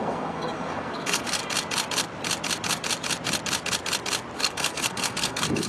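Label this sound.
camera shutter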